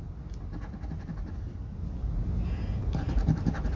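A coin scratching the coating off a lottery scratch-off ticket in quick repeated strokes, growing louder after about two seconds.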